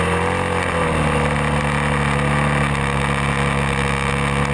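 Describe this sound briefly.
Racing motorcycle engine running at low revs while the bike is ridden slowly, with a couple of brief rises and falls in revs.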